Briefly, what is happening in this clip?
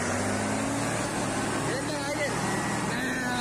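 Loaded cargo truck's engine labouring through deep mud at low speed while passing close.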